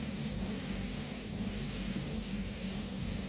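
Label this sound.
spray gun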